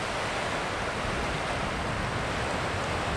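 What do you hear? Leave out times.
Sea waves washing against a rocky shore, with wind, a steady rushing wash.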